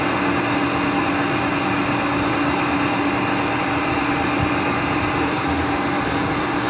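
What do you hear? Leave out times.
Electric motor of a gauze cutting machine running with a steady hum.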